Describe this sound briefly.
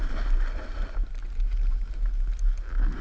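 Wind rumbling on an action camera's microphone while riding down a ski slope, with the hiss of a snowboard sliding and scraping over snow in two spells.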